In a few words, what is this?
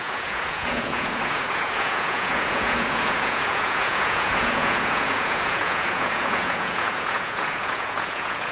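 audience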